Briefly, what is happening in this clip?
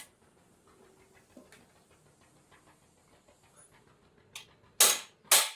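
Hammer blows on a steel punch held against a truck clutch disc on an anvil.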